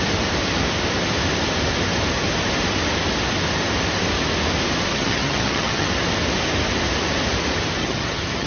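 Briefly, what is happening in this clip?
Waterfall pouring into a pool: a loud, steady rush of falling water that barely varies.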